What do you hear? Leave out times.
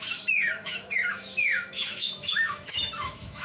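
A caged male samyong, a leafbird, singing without pause: a fast, unbroken string of short, sharp notes, each sweeping down in pitch. A steady low hum runs underneath.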